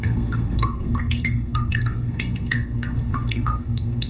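Small watery plinks and pops, irregular and at varying pitches, in a filled bathtub where a bath bomb is fizzing, over a low steady hum.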